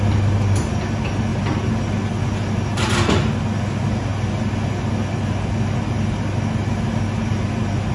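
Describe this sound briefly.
Steady low electrical hum of café equipment, with a few scattered sharp metal clicks and knocks as parts and tools are handled at an espresso machine's group head.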